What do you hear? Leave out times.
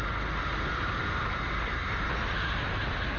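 Motorcycle engine running steadily while riding, with a continuous rush of road and wind noise.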